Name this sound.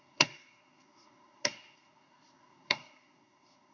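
axe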